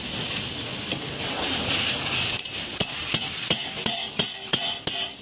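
Sharp metallic clicks, about three a second, starting about two seconds in, as a wrench is worked on the bolts of a car's front brake caliper. A steady hiss fills the first half.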